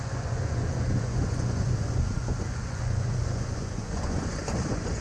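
Motorcycle engine running steadily while riding, with wind rumbling on the microphone.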